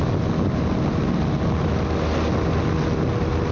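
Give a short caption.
Yamaha R3 parallel-twin engine with an aftermarket full exhaust pulling hard at highway speed, its note holding fairly steady with a slight dip and rise in pitch as the bike gains speed from about 110 to 130 km/h. Heavy wind buffeting on the microphone runs under it.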